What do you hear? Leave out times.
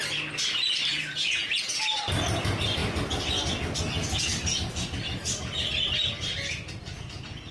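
Budgerigars chattering in a flock, a busy run of warbling chirps and squawks that comes and goes in bursts.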